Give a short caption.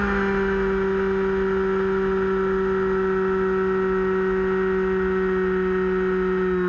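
Finwing Penguin's electric brushless motor and pusher propeller heard from the onboard camera, a steady whine that climbs slightly in pitch.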